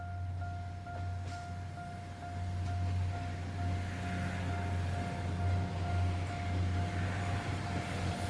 Deyang Rd., Jiaoxi Township - in the Railway level crossing
Near the railroad tracks, Trains traveling through, Traffic Sound, Railway level crossing
Zoom H6 MS+ Rode NT4